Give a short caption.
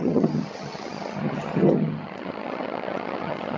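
Wind buffeting the camera microphone in irregular gusts, over a steady rushing hiss.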